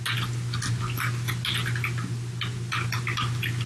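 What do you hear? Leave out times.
Typing on a computer keyboard.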